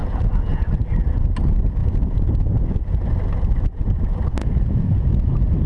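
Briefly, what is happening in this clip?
Steady low wind buffeting on the camera microphone, with a few sharp clicks from handling a walleye in a metal-framed landing net.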